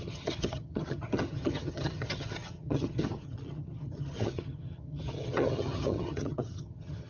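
A small cardboard shipping box being opened by hand: cardboard flaps scraping and rubbing with scattered light clicks. A louder scrape comes about five and a half seconds in as the boxed charger slides out.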